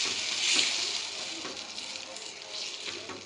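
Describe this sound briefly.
Boiled chana dal sizzling in hot mustard oil in a kadai, stirred with a silicone spatula that scrapes lightly through it. The sizzle gradually quietens.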